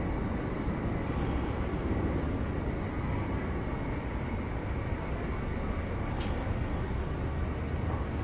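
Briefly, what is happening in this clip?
Train running past.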